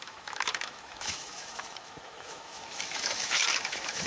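Rustling and crackling of dry grass in uneven bursts, growing denser and louder over the last second and a half.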